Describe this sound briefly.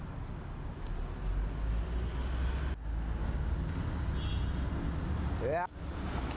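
Street traffic.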